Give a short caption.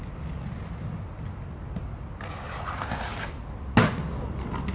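Aggressive inline skate wheels rolling on pavement.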